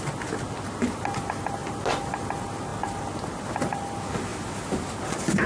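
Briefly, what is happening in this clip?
A cat pouncing and batting at a wand toy on a foam play mat: a few soft taps and thumps.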